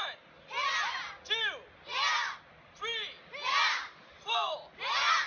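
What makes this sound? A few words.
children shouting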